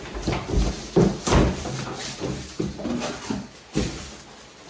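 Large cardboard box holding an air fryer being shifted and set down on a kitchen counter: several dull knocks and cardboard scrapes, the loudest about a second in.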